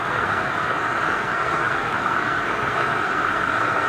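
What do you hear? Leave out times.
Mash Cafe Racer 250's single-cylinder engine running at road speed, heard on board.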